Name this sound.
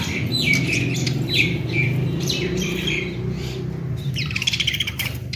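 parrot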